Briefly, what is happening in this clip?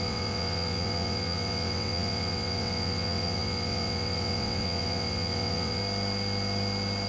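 Syil X5 CNC vertical milling machine running with a steady hum and a high, even whine as its axis feeds along under hand-pendant control while the program is stepped through.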